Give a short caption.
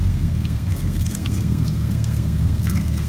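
Bare hand digging and groping in wet mangrove mud inside a crab burrow: scattered small clicks, crackles and squelches over a steady low hum.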